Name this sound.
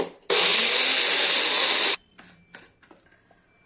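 mixer grinder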